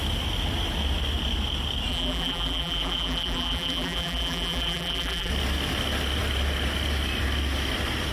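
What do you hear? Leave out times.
Steady, shrill chorus of insects, a single finely pulsing high note, over a low, uneven rumble of wind on the microphone.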